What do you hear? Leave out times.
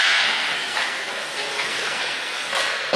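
Ice hockey play echoing in an arena: skates hissing and scraping on the ice, broken by sharp knocks of sticks and puck against the boards.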